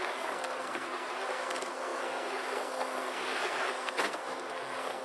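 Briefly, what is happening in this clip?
Kushlan electric concrete mixer running, its motor giving a steady hum while the drum tumbles a wet mix of mortar and crushed stone.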